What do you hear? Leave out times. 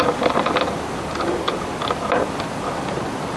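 Scattered light clicks and taps of hands working a cable and its fitting on a van roof.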